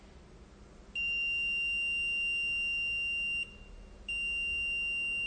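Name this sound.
brake fluid tester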